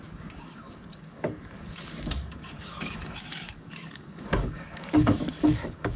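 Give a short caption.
Scattered light clicks and ticks of a spinning reel and rod being worked while a hooked fish is played.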